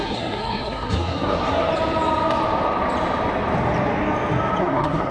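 Reverberant hubbub of a large indoor sports hall: a steady background of distant, indistinct voices from the crowd and players.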